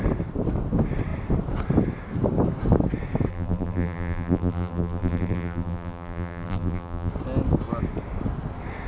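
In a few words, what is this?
wind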